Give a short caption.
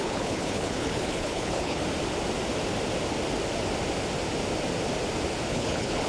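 Fast, turbulent river water rushing below a weir: a steady, even rushing noise with no breaks.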